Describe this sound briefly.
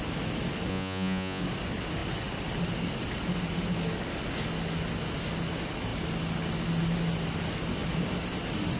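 Steady background hiss of room tone and recording noise.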